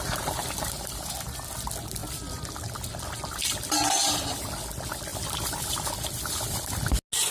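Fish curry bubbling at a boil in an iron karahi, a steady watery bubbling. Two sharp knocks come about three to four seconds in.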